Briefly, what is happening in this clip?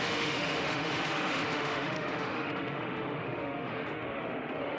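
Jet noise from a four-ship formation of Sukhoi Su-27 fighters flying overhead: a loud, steady rumble.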